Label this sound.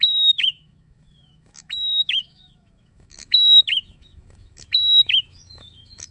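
songbird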